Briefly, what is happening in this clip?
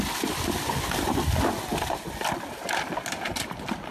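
Horses wading through a shallow, stony river: a steady run of irregular splashes and knocks from their hooves in the water.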